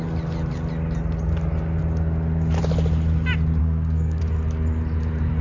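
Backyard birds at a feeder: a short descending chirp about three seconds in and faint scattered ticks, over a steady low hum.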